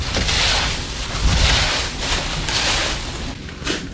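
Footsteps crunching through dry fallen leaves, about one step a second, with wind rumbling on the microphone. One sharp click near the end.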